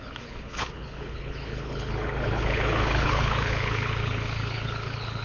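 A motor vehicle passing by: its engine hum and road noise grow to a peak about two and a half seconds in, then fade away. A sharp click comes about half a second in.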